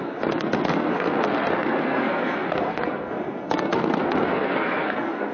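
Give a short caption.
Aerial fireworks display.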